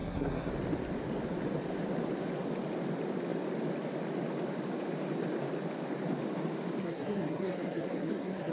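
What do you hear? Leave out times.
Small stream rushing over rocks in a shallow riffle: a steady, even rush of water.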